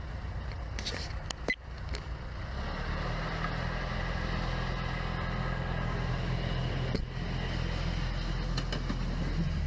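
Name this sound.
railroad speeder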